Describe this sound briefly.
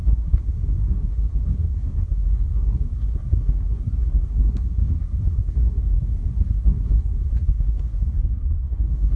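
A Renault Clio IV dCi 90 driving, heard from inside the cabin as a steady low rumble of tyre and road noise with the engine underneath, broken by a few faint clicks.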